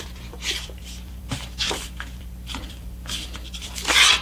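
Soft rustling and creasing of a sheet of letter-size paper as a paper airplane's wing is folded down along its crease by hand. There are a few brief faint swishes, then a louder brush of paper being pressed flat near the end.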